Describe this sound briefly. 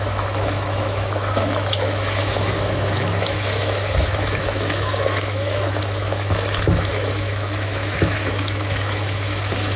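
Beaten egg with scallion pieces sizzling steadily as it fries in a nonstick pan.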